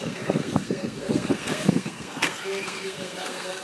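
Radio-controlled race cars running around a dirt track, their motors rising and falling in pitch, with indistinct voices in the background.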